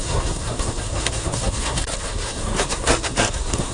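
Maroon Scotch-Brite scuff pad rubbed by hand over the painted steel underside of a car's deck lid, a steady scratchy rubbing. The pad is scuffing the old finish to give the new paint something to bite to.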